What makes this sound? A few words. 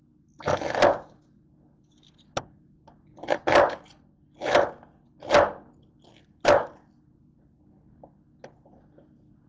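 knife chopping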